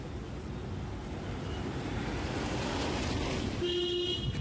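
A vehicle passing on a wet road, its tyre hiss swelling and fading around the middle, then a short horn beep about four seconds in, over steady rain noise.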